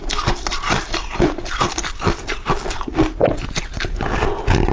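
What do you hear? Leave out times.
Biting and chewing a sheet of frozen passion fruit foam ice: dense, rapid crunching and crackling.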